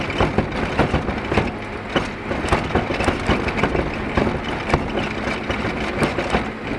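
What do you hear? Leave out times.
Scania R-series truck cab, heard from inside while driving, knocking and rattling continuously over the engine's running noise. The uploader puts the rattle down to a defective cabin suspension.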